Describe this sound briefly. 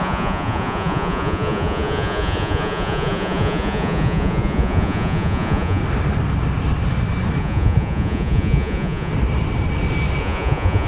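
Airbus A319-132 jet airliner on its takeoff roll, its twin IAE V2500 turbofans at high thrust.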